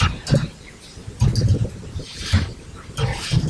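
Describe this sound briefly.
Typing on a computer keyboard: irregular key clicks with dull thuds, and a couple of soft breathy noises between them.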